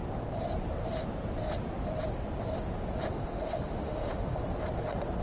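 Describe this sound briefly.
Piston of a scratch-built model steam engine worked back and forth by hand in its cylinder.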